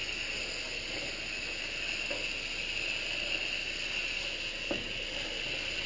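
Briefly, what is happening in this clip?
Steady hiss of a pressurized coil-cleaning spray gun washing a dirty air-handler evaporator coil, over a low machinery rumble.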